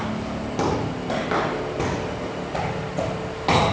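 Takraw ball being kicked back and forth, heard as a few sharp smacks spaced unevenly, echoing in a bare hall, with two close together near the end.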